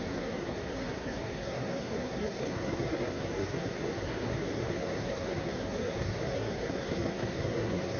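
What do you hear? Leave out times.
Gorge waterfall pouring close by: a loud, steady rush of falling water.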